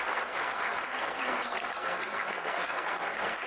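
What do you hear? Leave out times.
Audience applauding, many hands clapping at once in a loud, steady, sustained round of applause.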